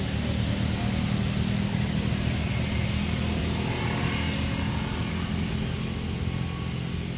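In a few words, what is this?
engine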